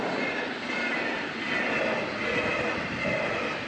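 A train passing at speed through a level crossing: a steady rush of wheels on rail, with a thin high whine over it.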